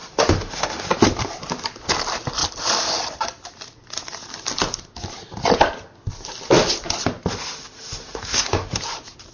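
Sealed football trading-card packs being handled and dealt onto a table: wrappers rustling and packs tapping down in irregular knocks.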